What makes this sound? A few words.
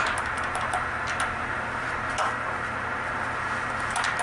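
telephone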